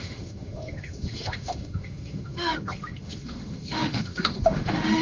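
Water dripping and splashing lightly into the water-filled live well of a wooden fishing boat where live hilsa are kept.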